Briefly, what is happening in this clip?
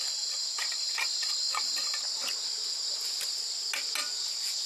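Steady high-pitched insect chorus, with scattered light clicks and knocks from hand work in soil and concrete blocks.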